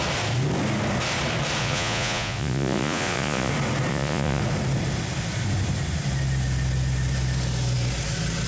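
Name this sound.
car engine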